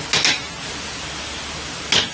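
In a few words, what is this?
window frame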